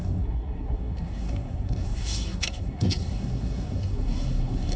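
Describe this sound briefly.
A car running, heard from inside the cabin as a steady low rumble.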